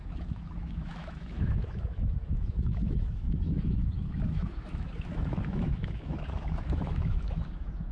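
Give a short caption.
Wind buffeting an action camera's microphone in an uneven, gusting low rumble, with small waves lapping at a shingle shore.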